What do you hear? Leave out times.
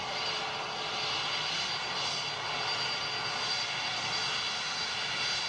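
CFM LEAP-1A turbofans of a taxiing Airbus A320neo-family jet running at taxi power.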